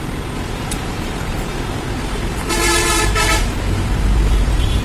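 A vehicle horn toots twice about three seconds in, a longer honk and then a short one, over a steady low traffic rumble that grows louder near the end.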